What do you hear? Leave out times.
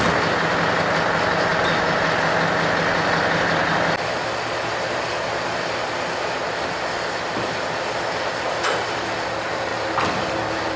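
A truck engine running steadily at raised speed, powering a truck-mounted loader crane as it lifts a section of a fairground ride.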